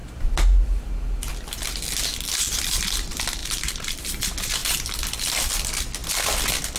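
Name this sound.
card pack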